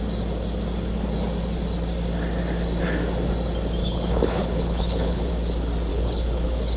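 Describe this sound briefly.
Crickets chirping in an even rhythm over a steady low hum and background hiss.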